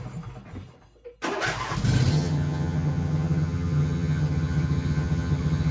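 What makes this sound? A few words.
lawn tractor engine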